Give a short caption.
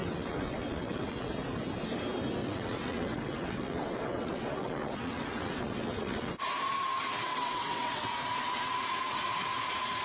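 Steady machinery noise of a parked heavy cargo jet with its nose cargo door open.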